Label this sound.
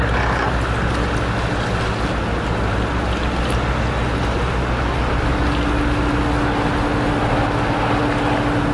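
ship engine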